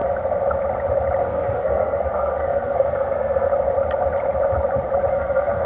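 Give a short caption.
Steady rush of flowing stream water heard underwater through a submerged camera, with a few faint ticks scattered through.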